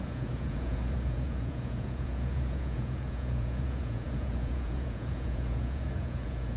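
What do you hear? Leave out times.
Cabin noise of a DHC-6 Twin Otter's Pratt & Whitney Canada PT6A turboprop engines and propellers, a steady low drone heard from inside the cabin as the aircraft rolls along the runway after landing.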